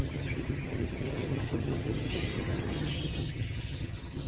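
Freight train of tank cars and boxcars rolling past, a steady low rumble with the wheels clattering over the rails.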